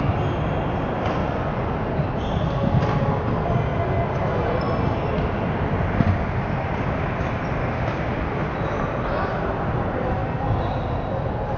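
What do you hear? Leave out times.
Busy indoor badminton hall: a steady hubbub of many voices talking at once, with frequent sharp clicks and knocks of rackets striking shuttlecocks and shoes on the wooden courts scattered throughout.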